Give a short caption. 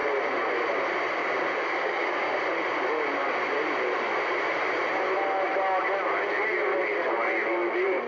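Galaxy CB radio receiving voices from distant stations on channel 28 through a steady hiss of static, the voices narrow and hard to make out.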